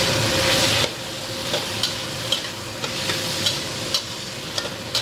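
Chopped green vegetables sizzling as they are stir-fried in a wok, loudest in the first second. A metal spatula scrapes and taps against the wok about twice a second. A steady hum runs underneath.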